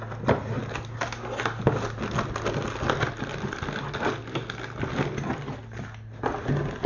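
Plastic packaging rustling and crinkling as hands rummage in a cardboard box and lift out bagged accessories, with irregular light knocks and clicks.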